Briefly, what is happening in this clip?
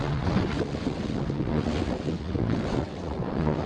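Wind buffeting the microphone over the rush and splash of choppy water, rising and falling in gusts.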